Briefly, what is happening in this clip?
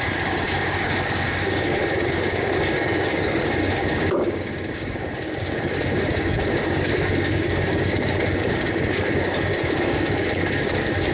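An engine runs steadily nearby.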